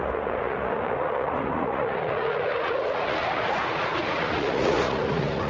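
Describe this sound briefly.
Dassault Rafale fighter's twin Snecma M88 turbofan engines: loud, continuous jet noise during a display pass.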